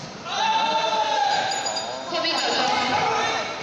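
Loud, high-pitched shouts at a karate kumite bout: one held for almost two seconds, then a shorter second one, ringing in a large hall. A short thump comes right at the start.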